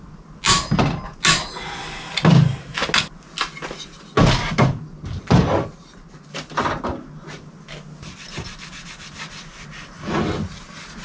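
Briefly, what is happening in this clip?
Hand work on a Toyota differential carrier on a steel workbench. There are three short hissing bursts.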